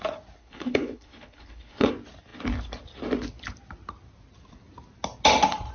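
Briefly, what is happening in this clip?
Baked clay rolls being bitten and chewed close to the microphone: a run of dry, crisp crunches.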